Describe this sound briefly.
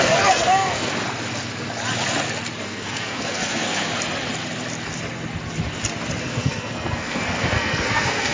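Small waves washing up onto a sandy shore in a steady hiss.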